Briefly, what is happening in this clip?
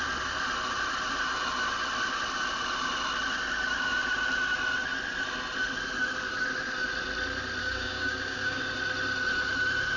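American Pacemaker engine lathe turning a gearbox shaft.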